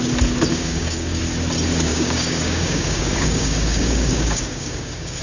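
Jeep driving slowly over a rough, rutted off-road trail: low engine drone with knocks and rattles from the body and suspension, the low drone easing off about four and a half seconds in.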